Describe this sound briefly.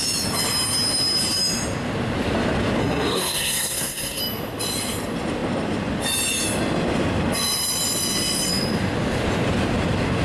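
A long double-stack intermodal freight train rolls past with a steady heavy rumble of wheels on rail.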